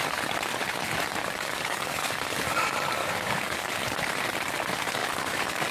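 Heavy rain falling steadily, a dense patter of drops striking close by.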